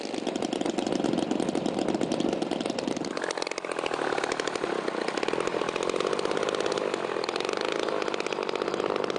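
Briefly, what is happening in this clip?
Engines of giant-scale radio-controlled warbird models running. First a steady idle.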